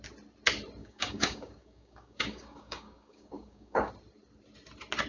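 A handful of light taps and clicks, about seven, irregularly spaced: tarot cards being handled and laid on a table.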